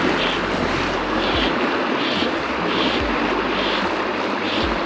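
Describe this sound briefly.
Swollen river after a spate rushing steadily past the bank.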